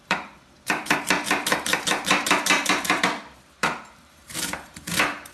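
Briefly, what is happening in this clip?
Chef's knife finely chopping an onion on a bamboo cutting board.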